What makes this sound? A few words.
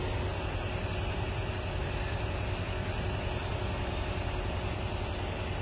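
traffic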